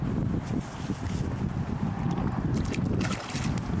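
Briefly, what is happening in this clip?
Low, uneven rumble of wind buffeting the camera microphone.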